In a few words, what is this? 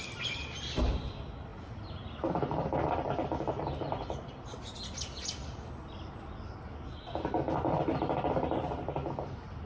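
hookah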